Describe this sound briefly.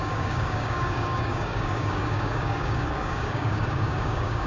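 Ship's engine-room machinery running: a steady low drone.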